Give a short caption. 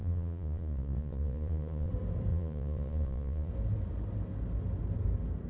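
Car cabin noise while driving slowly up a narrow mountain road: a steady low rumble of engine and tyres, with scattered short knocks and bumps.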